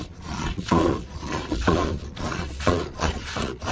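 Scissors snipping through a folded plastic tablecloth: a quiet run of short cuts, about two to three a second.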